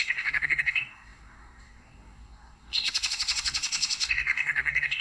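Caged green leafbird (cucak ijo) singing its rapid 'tembakan' phrases: fast, tightly packed repeated notes. A burst of about a second comes first, falling in pitch. After a pause of about two seconds, a longer burst of about two and a half seconds starts high, slides down, and rises again at the end.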